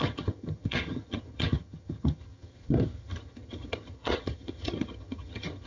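Plastic push-clips in a car trunk lid's trim being pried out with a trim tool: a string of sharp plastic clicks and knocks, with a dull thump about three seconds in.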